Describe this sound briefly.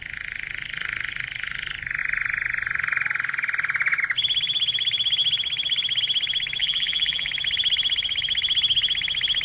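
Domestic canary singing one long unbroken run of very fast trills.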